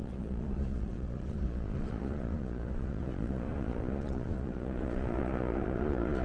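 Low rumble of a metro train heard through the station hall, growing steadily louder, with a motor whine joining in about four and a half seconds in.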